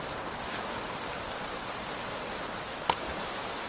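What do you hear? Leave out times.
Canal water rushing steadily over a low concrete drop, a constant whitewater roar.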